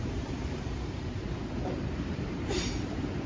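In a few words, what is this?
train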